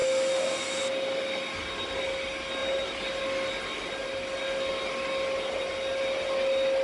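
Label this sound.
vacuum cleaner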